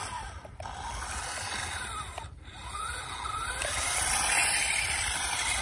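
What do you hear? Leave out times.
Toy RC rock crawler's small electric motor and gears whining faintly as it drives off and back, the pitch rising and falling with each change of throttle while its brakes are tried.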